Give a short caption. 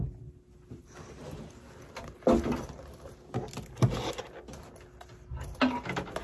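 Handling and packing a backpack: rustling, scraping and rubbing of the bag and things going into it, with several sharp knocks of objects being set down. A faint steady hum runs underneath.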